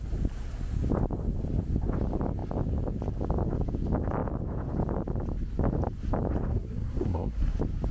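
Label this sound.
wind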